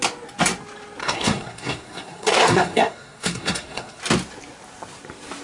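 Hard plastic knocking, clicking and scraping as a Krups coffee grinder body is pushed and worked down onto a 3D-printed ABS lid, its threaded rods catching in the mounting holes: about half a dozen knocks, the loudest a longer scrape about two seconds in, then it goes quiet near the end.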